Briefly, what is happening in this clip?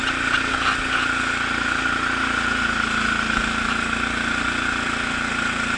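Allis-Chalmers HB-112 garden tractor engine running steadily while driving a front-mounted rotary broom through snow.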